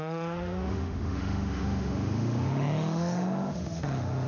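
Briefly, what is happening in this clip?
Hill-climb race cars accelerating hard up the course one after another. Each engine's pitch climbs and drops back at every upshift.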